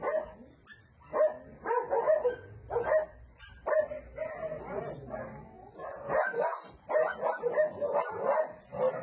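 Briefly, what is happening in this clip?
Dogs barking and yipping.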